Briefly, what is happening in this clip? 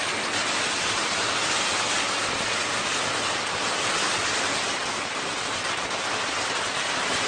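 A very long string of firecrackers (a 250,000-piece string) going off.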